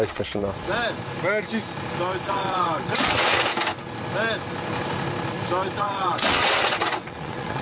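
A man's voice speaking over the steady running of an armoured combat vehicle's engine, with two short bursts of hissing noise about two and a half and six seconds in.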